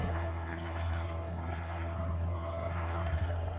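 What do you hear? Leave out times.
Robinson R22 Beta helicopter in flight, approaching to land: a steady low hum from its engine and rotors.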